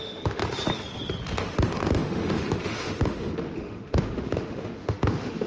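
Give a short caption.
Many New Year's Eve fireworks going off at once: a continuous run of overlapping bangs and crackling.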